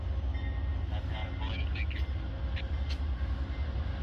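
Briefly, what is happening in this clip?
Amtrak GE Genesis diesel locomotives rolling slowly past, their engines a steady low rumble throughout.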